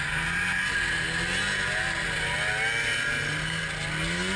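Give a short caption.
Arctic Cat 700 snowmobile engine running under load through deep powder.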